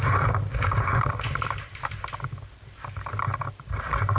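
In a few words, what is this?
paintball gun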